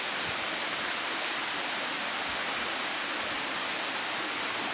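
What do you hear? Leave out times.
Small waterfall and stream: water rushing steadily over rocks.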